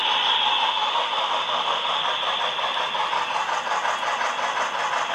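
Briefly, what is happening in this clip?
Several HO scale model trains running at once: a steady whirring of small motors and wheels on track, with fast continuous ticking.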